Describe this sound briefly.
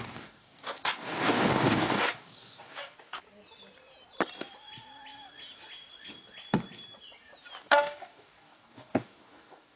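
Young Cornish Cross meat chickens clucking and peeping.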